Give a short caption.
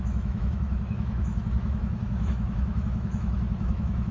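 Horse cantering on sand footing: faint, fairly regular hoofbeats under a continuous low rumble that is the loudest sound.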